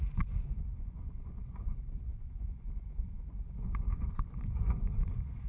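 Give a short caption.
Wind buffeting a GoPro HD camera mounted on the strut of a flying kitesurfing kite.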